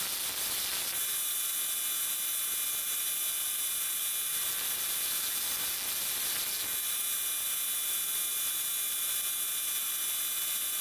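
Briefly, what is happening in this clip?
Milling machine running with an end mill cutting keyway slots in a 1144 steel hub: a steady high whine made of many fine tones over a hiss.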